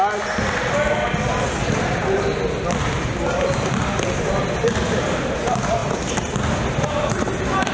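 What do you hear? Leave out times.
Basketball dribbling and bouncing on a hardwood gym floor during a game, with players and spectators talking.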